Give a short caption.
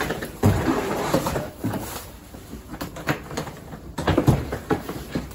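Handling noise of a backpack and a wheeled suitcase: rustling and irregular light knocks and clicks. The hotel room door's handle and latch click as the door is opened.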